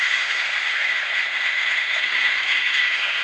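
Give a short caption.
HO-scale model diesel locomotive and passenger cars running over a trestle: a steady whirr of the locomotive's motor and gears with the rattle of wheels on the track.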